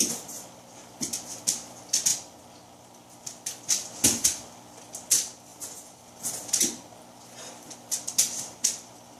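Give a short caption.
A dog moving about and nosing at a wire cage on a hard floor.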